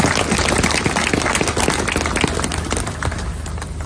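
Small crowd clapping, scattered and irregular, thinning out and fading away near the end.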